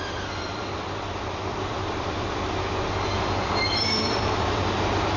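Kanto Railway diesel railcar KiHa 315 rolling to a stop at the platform, then its diesel engine idling with a steady low hum. A brief high squeak comes about four seconds in.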